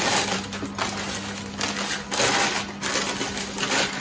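Tissue paper rustling and crinkling in several short irregular bursts as it is pulled out of a cardboard shoe box.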